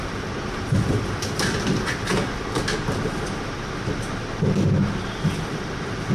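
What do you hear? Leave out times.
Cardboard bicycle carton being unpacked by hand: plastic packing straps pulled off and cut, giving irregular clicks, rustles and knocks.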